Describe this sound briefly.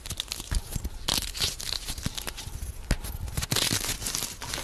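Dyed gym chalk blocks being broken and crushed in the hands: a dense, continuous crisp crunching and crumbling.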